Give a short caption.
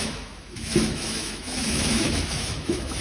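Mini paint roller rolling wet paint into the inside corner of a wall: a rubbing swish that comes in repeated strokes.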